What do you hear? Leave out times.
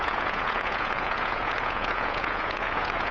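A large crowd applauding, a long steady round of clapping at the close of a speech.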